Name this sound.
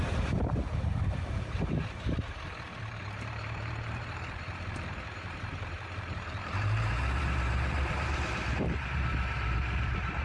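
car engine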